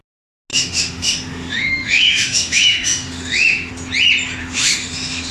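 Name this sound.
conure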